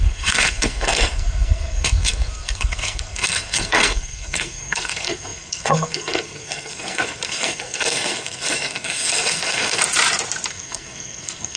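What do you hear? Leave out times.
Bamboo being worked with a machete.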